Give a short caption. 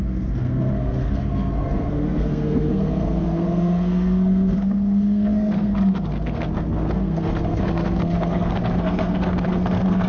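Mazda Miata's four-cylinder engine accelerating hard on track, heard from the open-top cabin with wind noise.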